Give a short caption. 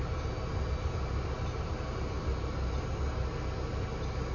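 Inside a 2016 NovaBus LFS CNG city bus under way: its Cummins ISL-G 8.9 L six-cylinder natural-gas engine and road noise run steadily.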